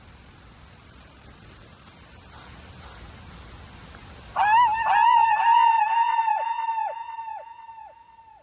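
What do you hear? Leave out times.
A high, wavering yell with an echo effect on it.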